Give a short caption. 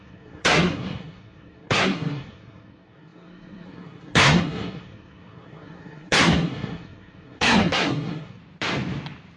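Firecrackers exploding one after another: about fifteen loud bangs at irregular intervals, each ringing out briefly.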